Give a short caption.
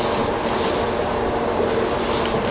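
A wooden drawer slid repeatedly in and out of its opening in a close fit, a continuous rumble of wood rubbing on wood broken by scattered light clicks and knocks.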